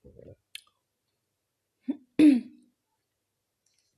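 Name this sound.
throat sound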